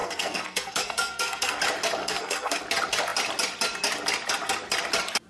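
Metal whisk beating thin crêpe batter in a glass bowl: rapid, even clinking and scraping of the wires against the glass, stopping abruptly about five seconds in.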